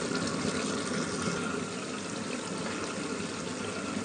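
Duck curry simmering in an open aluminium pressure cooker on a gas stove: a steady low hiss and bubble of the thick masala cooking down.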